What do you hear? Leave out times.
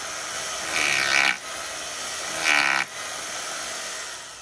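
Corded Makita drill boring into a concrete block with a 5/32-inch masonry bit, to take 3-inch screws that fasten the wooden form to the block.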